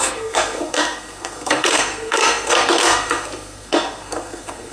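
Hard plastic parts of a cheap metal detector clicking and knocking as they are handled and pushed together: about eight sharp, irregular clicks.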